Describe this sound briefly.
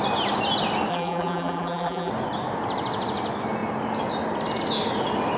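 Steady running rumble of the Territet–Glion funicular car travelling downhill on its track.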